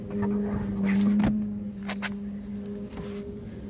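A steady engine hum holding one low pitch, fading out near the end, with a couple of light knocks about one and a half and two seconds in.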